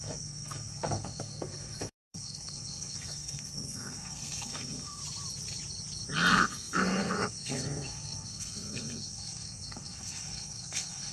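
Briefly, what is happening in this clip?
Steady pulsing chorus of crickets.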